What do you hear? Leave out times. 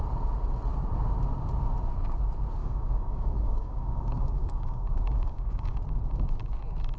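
A car driving, heard from inside the cabin: steady engine and tyre noise, mostly a deep rumble.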